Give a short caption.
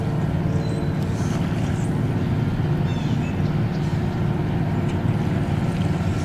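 Steady low rumble of a distant engine.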